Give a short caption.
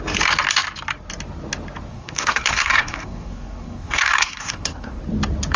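A diecast toy police van being handled: a string of sharp clicks and clacks as its plastic doors and parts are worked and it knocks against the box.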